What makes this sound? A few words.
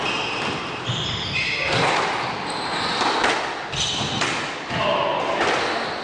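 squash ball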